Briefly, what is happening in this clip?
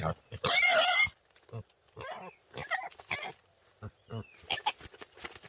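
A wild boar caught in a trap squealing.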